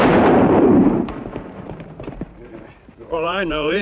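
A sudden loud crash of noise that dies away over about a second. Near the end, a woman sobbing, her voice wavering up and down.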